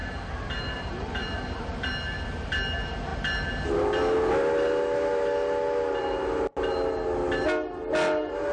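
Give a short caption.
Canadian Pacific Holiday Train's diesel locomotive passing, with a steady low engine rumble and a bell ringing in a fast, even beat.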